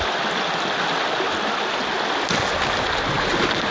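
A creek running steadily. There is a sharp snap about two and a half seconds in, then light rustling as boots step through the forest undergrowth.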